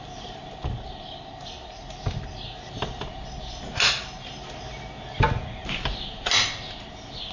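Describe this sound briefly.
Clicks and metallic clunks from tilting the bevel of a Bosch GTM 12 JL combination saw: a few light knocks.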